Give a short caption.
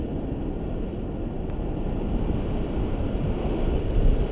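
Wind buffeting a camera microphone on a tandem paraglider in flight: a loud, steady, low rush of airflow that swells and eases a little.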